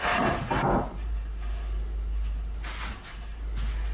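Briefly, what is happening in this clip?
Irregular wooden knocks and clatter as pieces are handled.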